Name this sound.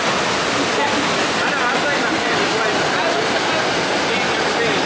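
waterfall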